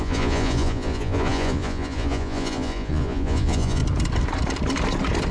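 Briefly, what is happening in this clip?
Mountain bike ridden fast down a dry dirt trail: wind buffeting the rider-mounted camera's microphone, with tyres crunching over dirt and the bike rattling over bumps.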